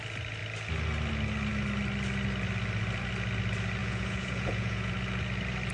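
Heavy vehicle engine running steadily, stepping up louder and fuller about a second in as if taking up a load.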